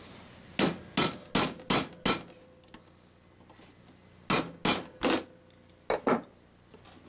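Hammer striking a punch held on the rivets of a machete's wooden handle scales, setting the rivets: ten sharp strikes, a quick run of five, then three, then two.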